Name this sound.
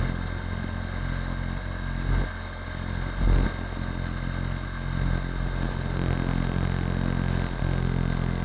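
vehicle motor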